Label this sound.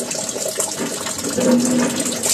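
running water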